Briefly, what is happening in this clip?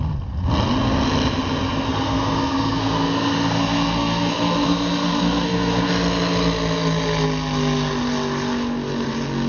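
Drag boat engines at a low rumble.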